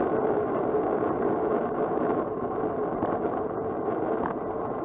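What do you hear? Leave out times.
Steady rush of wind over the microphone and road-bike tyres rolling on asphalt, from a bicycle riding fast downhill.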